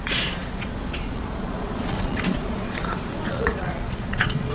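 A person chewing with the mouth open, close to the microphone: soft, irregular wet smacks and clicks.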